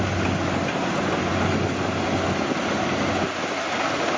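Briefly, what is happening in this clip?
Kubota rice combine harvester's diesel engine running steadily under load while cutting and threshing rice, with a continuous low drone and the whir of the threshing machinery.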